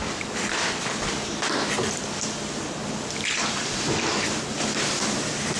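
Toddler drinking from a sippy cup: several short, soft sucking and slurping mouth noises, irregularly spaced, over a faint steady hum.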